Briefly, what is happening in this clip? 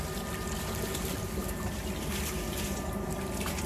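Seaside ambience: wind on the microphone and sea water lapping against the breakwater rocks, over a low steady rumble.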